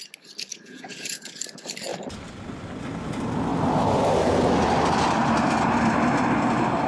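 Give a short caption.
A 4WD truck towing a boat trailer drives past.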